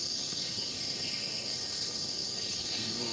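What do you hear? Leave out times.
A steady, high-pitched chorus of insects, shrilling without a break.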